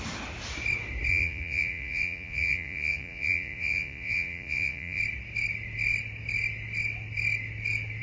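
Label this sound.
cricket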